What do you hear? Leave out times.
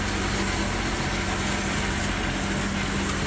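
Allis-Chalmers 190XT Series 3 tractor engine running steadily as the tractor creeps along, heard from inside its closed steel cab.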